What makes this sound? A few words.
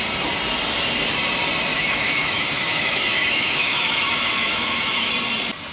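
steam locomotive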